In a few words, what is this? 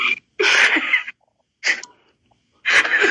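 laughter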